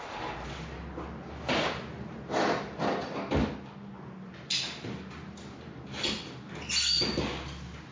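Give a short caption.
Hand tools being fetched and handled: irregular metal clanks and knocks.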